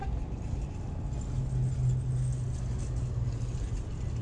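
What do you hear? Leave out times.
Wind rumbling on the microphone, with a plastic blister pack and small bulbs handled.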